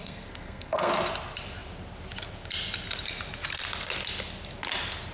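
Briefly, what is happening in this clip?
Small metal fittings and parts of a fuel-tank sump kit clinking and clattering as they are handled and fitted together in gloved hands.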